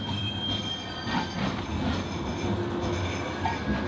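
Bombardier M5000 Metrolink tram running on its rails, its steel wheels squealing in a high steady tone for the first second or so, then in fainter shifting squeals over a steady rumble.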